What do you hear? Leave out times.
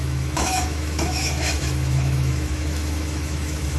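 Perforated steel spoon stirring and scraping cooked ridge gourd curry in a stainless steel pot, clinking against the pot's sides.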